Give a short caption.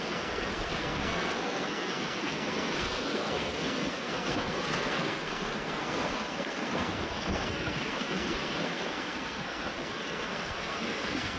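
Sea waves washing against a rocky shore in a steady, swelling noise, with some wind buffeting the microphone.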